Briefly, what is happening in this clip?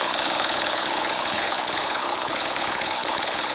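Homelite XL-12 chainsaw's two-stroke engine, run with no muffler, being cold-started.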